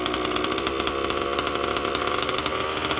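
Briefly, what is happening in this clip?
Goped scooter's 29cc two-stroke engine with a DDM expansion pipe. A few clicks.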